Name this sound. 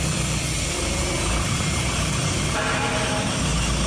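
engine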